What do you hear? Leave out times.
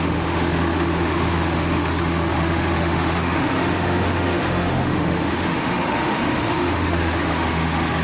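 Kubota rice combine harvester's diesel engine running steadily under load as the tracked machine works to drive itself out of deep mud where it is bogged down.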